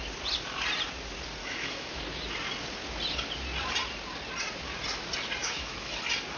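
A mix of zoo birds calling and chirping together: short, high calls follow one another in quick, irregular succession over a low background rumble.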